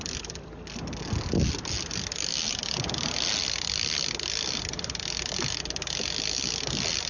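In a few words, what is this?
fishing reel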